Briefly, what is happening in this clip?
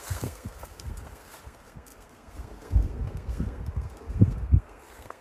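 Footsteps and rustling as someone walks through dense shrubs and spruce undergrowth, twigs and branches brushing and crackling, with low bumps on the microphone.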